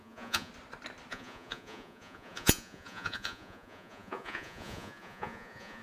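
Scattered metal clicks and light clinks of a spanner and small fuel-line fittings as the injector return line is undone on a Ferguson 23C diesel engine, with one sharper clink about two and a half seconds in.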